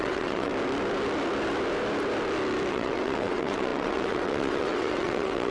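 Motorcycle engine running at a steady speed as it circles a wall-of-death drum: a loud, even drone with no let-up.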